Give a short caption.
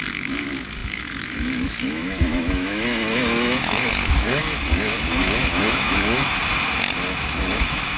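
Motocross dirt bike engine revving hard, its pitch climbing again and again through the gears, over steady wind rush on a helmet-mounted camera, with a few sharp knocks.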